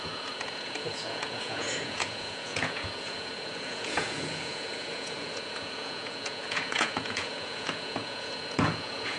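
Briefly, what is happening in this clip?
A plastic opening pick working around the seam of an LG K50s phone's back cover, with faint scratching and scattered small clicks and snaps as the cover's clips let go.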